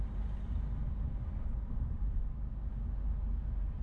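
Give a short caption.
Car driving.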